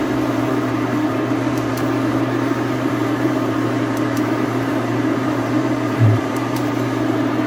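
Steady low mechanical hum of a running appliance or fan, with one brief low bump about six seconds in.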